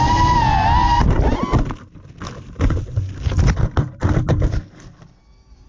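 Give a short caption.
Racing quadcopter's brushless motors (Lumenier RX2206 2350kv) and 5-inch propellers whining at high throttle.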